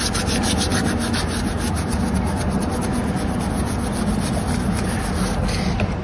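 A cloth rubbing over a car's alloy wheel in quick repeated strokes, wiping off plastic dip residue.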